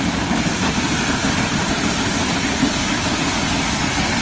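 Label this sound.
steam locomotive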